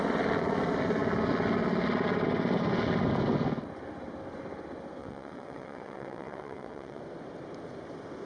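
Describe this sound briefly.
Wildland fire engines driving past one after another at highway speed.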